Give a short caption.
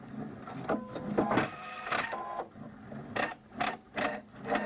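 Electric domestic sewing machine stitching through tulle and elastic to make a small securing tack.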